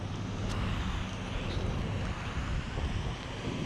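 Wind buffeting the microphone of a camera carried aloft on a parasail: a continuous low rumble that rises and falls.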